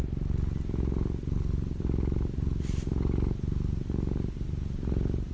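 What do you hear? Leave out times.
Domestic cat purring steadily, the low purr swelling and easing in an even rhythm with each breath.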